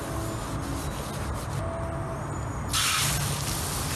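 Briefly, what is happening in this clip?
Water from a garden hose spray nozzle hissing onto license plates laid on a wooden board, rinsing off scouring cleanser.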